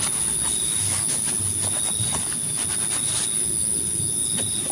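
Night insect chorus of crickets trilling steadily, a continuous high-pitched ring with a second, lower steady tone beneath it.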